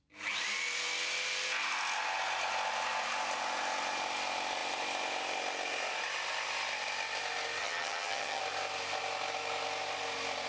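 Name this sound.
jigsaw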